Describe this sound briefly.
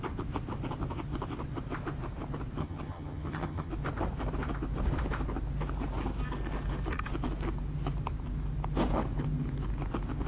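Guinea pigs nibbling corn on the cob and shuffling in their bedding: many small irregular clicks and rustles over a steady low hum.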